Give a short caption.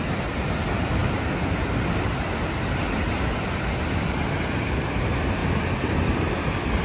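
Steady, loud rushing of a large waterfall, an even wash of noise with no pauses.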